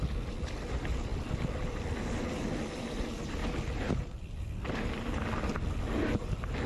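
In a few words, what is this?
mountain bike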